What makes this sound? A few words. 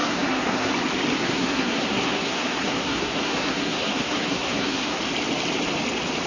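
stream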